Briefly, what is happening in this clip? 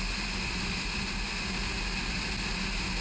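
Cessna 210 Centurion's six-cylinder piston engine and propeller running steadily, a continuous drone with a few steady high tones over rushing airflow noise.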